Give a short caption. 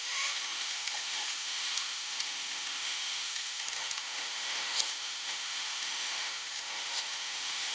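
Car engine and road noise recorded inside the cabin, played back sped up, so that it sounds like a high, buzzing whine with a wavering pitch.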